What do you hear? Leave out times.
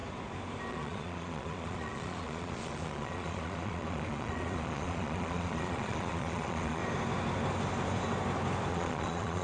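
Diesel locomotive hauling a passenger train past, its engine running with a steady low hum under the rumble of wheels on rail. The sound grows louder as the train approaches and stays loud as the coaches roll by.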